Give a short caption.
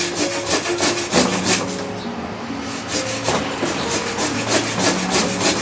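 Small hand pruning saw cutting through a live jabuticaba branch in quick, rhythmic back-and-forth strokes.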